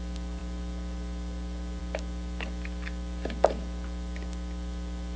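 A steady electrical hum, with a handful of faint, short clicks and scrapes of a utility knife blade chipping paint from around the screws of a metal door strike plate; the most distinct click comes just before three and a half seconds in.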